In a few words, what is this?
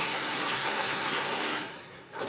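weaving machine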